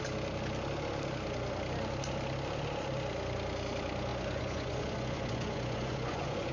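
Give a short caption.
Diesel engine of a Volvo backhoe idling steadily.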